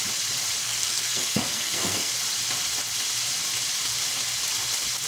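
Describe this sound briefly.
Salted hairtail frying in oil in a pan: a steady sizzling hiss, with occasional short sharp knocks against the cookware.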